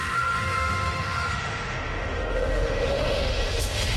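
A low rumbling drone under several steady high tones, with a noisy swell building in the second half and a short whoosh near the end.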